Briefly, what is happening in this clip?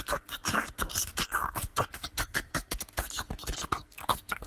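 Small dog scrabbling its claws against a wooden door: a quick, uneven run of scratches and taps.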